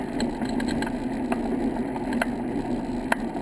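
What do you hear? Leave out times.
Steady rolling and rattling noise from riding along a paved path, with frequent light clicks and knocks throughout.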